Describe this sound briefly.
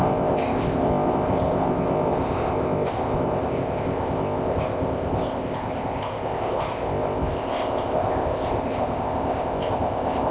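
Siemens C651 metro train heard from inside the car, running as it pulls out of a station and along the line: a steady rumble of wheels and running gear with scattered clicks from the track.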